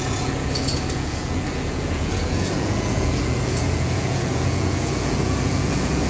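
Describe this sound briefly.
LiAZ-5293.60 city bus under way, heard from inside the cabin: its diesel engine and drivetrain running steadily, with faint tones that rise and fall as the bus speeds up and slows.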